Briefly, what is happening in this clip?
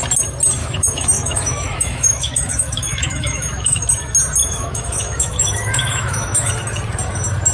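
Small metal bells on grazing cattle jingling irregularly as the animals move, many short high ringing notes.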